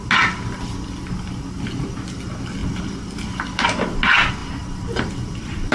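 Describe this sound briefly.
Metal spoon scraping and tapping against a small bowl while stirring a soft cheese filling.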